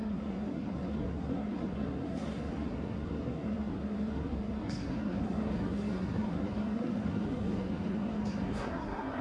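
Ship's engine room machinery running: a steady low drone with a fast, even pulse, and a few faint clicks. The drone's main hum eases slightly near the end.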